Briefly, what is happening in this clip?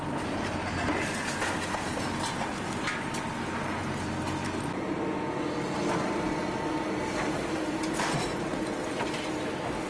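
Liebherr 944 demolition excavator working: its diesel engine and hydraulics run steadily with a whine, while the shear cracks and tears into concrete and debris, with sharp clatters scattered throughout.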